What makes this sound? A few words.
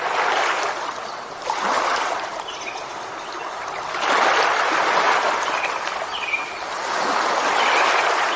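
water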